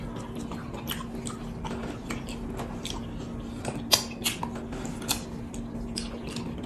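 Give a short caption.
Close-miked chewing of soft amala with egusi soup, with scattered small wet clicks from mouths and fingers in the food.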